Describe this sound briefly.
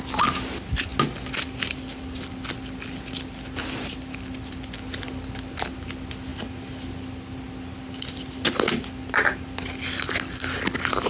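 Glossy slime squeezed by hand out of soft plastic containers into a bowl of slime and sequins: irregular sticky crackling and tearing sounds.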